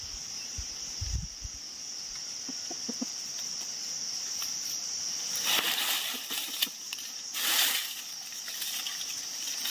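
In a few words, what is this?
dry leaves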